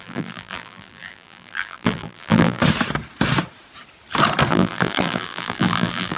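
Irregular scuffing and crunching in snow as a dog grabs and tugs a plastic sled across it, in uneven bursts with short pauses between them.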